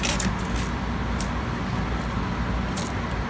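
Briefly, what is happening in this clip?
Light handling sounds of a cable and tape measure, a few soft clicks and rustles, over a steady low hum.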